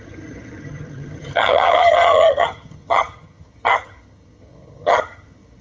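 A dog: one drawn-out, wavering yelp about one and a half seconds in, then three short barks.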